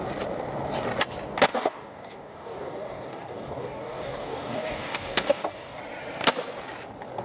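Skateboard wheels rolling steadily over concrete, with sharp clacks of the board: two about one and a half seconds in, two more about five and a half seconds in, and one at about six and a half seconds.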